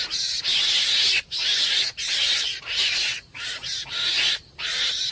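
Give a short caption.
Mongoose calls.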